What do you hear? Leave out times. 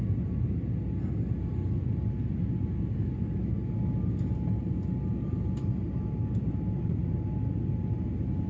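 Steady cabin noise of a jet airliner in flight: engine and airflow rumble heard from inside the cabin, with a faint steady whine above it.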